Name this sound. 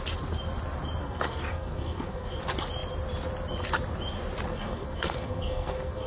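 insect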